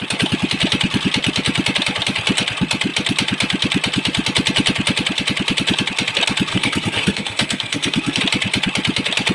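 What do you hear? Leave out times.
Small air-cooled single-cylinder engine running steadily, a fast, even string of firing pulses that holds the same speed throughout.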